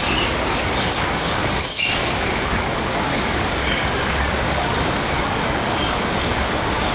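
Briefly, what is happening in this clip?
Bird calls.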